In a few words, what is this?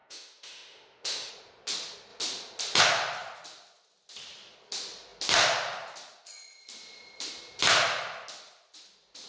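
airsoft pistol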